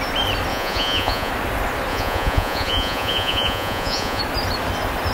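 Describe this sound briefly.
Birds chirping over a low, steady outdoor background hum.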